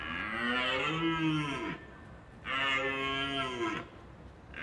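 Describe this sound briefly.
Deer calling.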